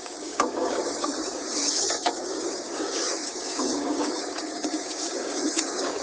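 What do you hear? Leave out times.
Rustling and hissing of a small motorcycle rolling along a trail covered in dry leaves and grass, with little engine sound.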